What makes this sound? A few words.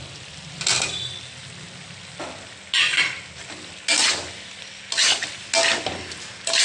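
frying pan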